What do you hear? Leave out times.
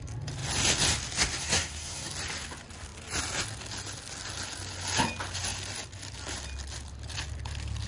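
Dishes and cutlery clinking, sharp scattered clicks over a steady low hum.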